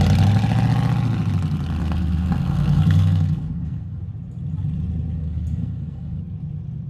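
Chevy Silverado pickup's engine revving hard as the truck pulls away, loud for about three and a half seconds, then settling to a steadier, quieter run as it drives off.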